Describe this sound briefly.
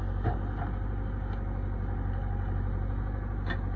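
Diesel engines of a JCB 3DX backhoe loader and a Swaraj tractor running with a steady low drone, with scattered short knocks and scrapes as the loader bucket digs into the soil.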